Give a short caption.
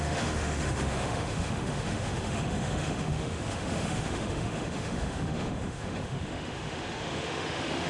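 1929 Ford Model A pickup's four-cylinder engine running as the truck is driven.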